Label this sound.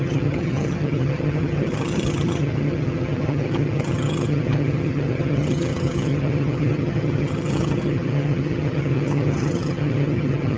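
cat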